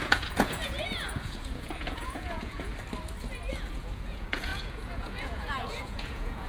Lohmühlenplatz, Skater
Sat., 30.08.2008, 17:15
children, parents, kids skating
Berlin, 30 August 2008, 17:15